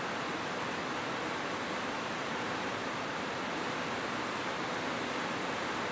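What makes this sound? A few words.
rain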